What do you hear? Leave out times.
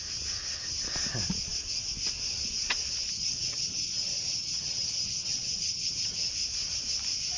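Steady high-pitched buzzing of a cicada chorus, with a fast pulsing grain.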